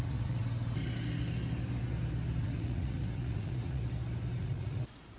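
A steady low mechanical hum, like a running motor or generator, that cuts off abruptly about four and a half seconds in.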